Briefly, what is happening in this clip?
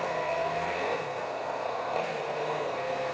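Motorcycle engine accelerating through the gears while riding, its pitch rising and dropping back again and again, over steady road noise.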